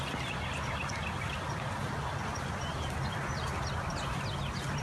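Outdoor background: a steady low rumble with many short, high chirps scattered throughout.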